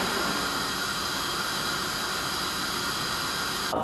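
Steady, even hiss of a gas stove burner under a pot.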